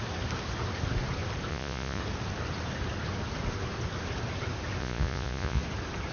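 Monsoon rain falling steadily, a dense hiss with a low rumble beneath and occasional drops ticking. It cuts off suddenly at the end.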